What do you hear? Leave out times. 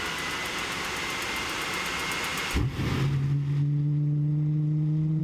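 Fairchild J44 turbojet engine starting up.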